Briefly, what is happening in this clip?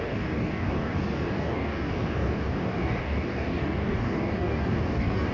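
Stainless-steel intercity passenger coaches rolling past close by: a steady rush and rumble of wheels on rail.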